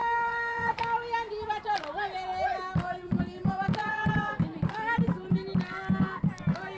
The Women form Mweezya and Mweka Women’s Clubs are coming like in a procession, dancing and singing, carrying their goods and produce in baskets and boxes on their heads…. they put Chitenges on the ground and create a display for us… then the presentations of their projects begin...
23 August 2016, ~11:00